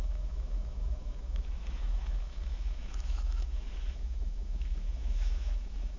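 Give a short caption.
Mercedes-Benz W126 engine idling steadily at about 1000 rpm on LPG, with a deep, constant rumble heard from inside the cabin. The petrol has been run out and the gas reducer is warming up, which the owner expects to settle the running.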